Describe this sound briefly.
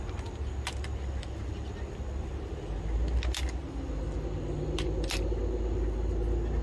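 Small metallic clicks of brass BB shells being handled and seated in the cylinder of a Schofield No. 3 BB revolver.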